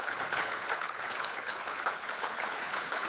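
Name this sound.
applause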